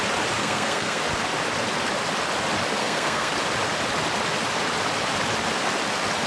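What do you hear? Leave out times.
Rushing mountain stream running steadily.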